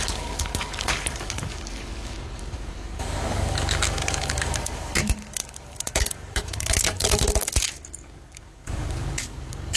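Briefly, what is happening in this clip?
A car tyre rolling over and crushing toys and other objects.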